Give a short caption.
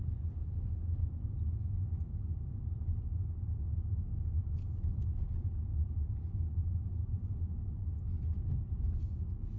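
Low steady rumble of a Range Rover driving along a lane, heard from inside the cabin: engine and tyre noise.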